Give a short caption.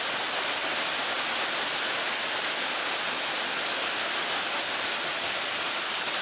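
Waterfall cascading down a steep rock face, close by: a loud, steady rush of falling water with no let-up.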